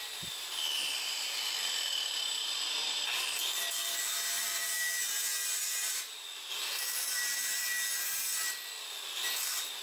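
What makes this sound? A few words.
angle grinder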